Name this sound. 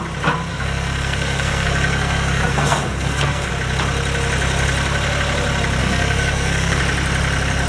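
tractor engine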